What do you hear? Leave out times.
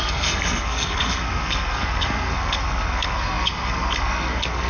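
Eating cooked lobster by hand: short, sharp clicks and crackles of shell being bitten and peeled.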